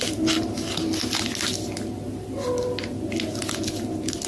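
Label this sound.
candy wrapper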